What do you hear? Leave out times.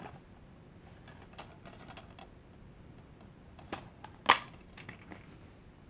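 Plastic DVD case being handled and opened: scattered sharp plastic clicks and rattles.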